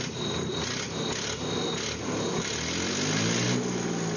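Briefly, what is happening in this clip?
Massey Ferguson 7250 tractor's three-cylinder diesel engine running with its silencer removed, so the exhaust sounds straight out and harsh.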